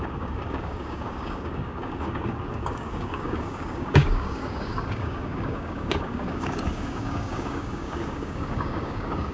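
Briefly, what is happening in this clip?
Steady low roar of a flood storm: heavy rain and rushing floodwater.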